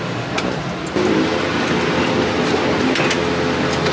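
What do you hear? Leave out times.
Scattered metallic clinks and knocks from a hand-worked iron mould being handled while casting lead battery grid plates, over a steady mechanical hum.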